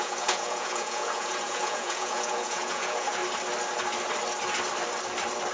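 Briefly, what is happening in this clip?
Kenmore Series 500 top-load high-efficiency washing machine running a Normal Wash cycle with its lid closed.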